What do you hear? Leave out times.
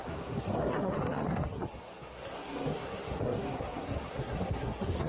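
Bobcat compact track loader's diesel engine running as the machine drives and works dirt, with a steady mechanical whine under it. Loud, irregular rushes of noise break in repeatedly.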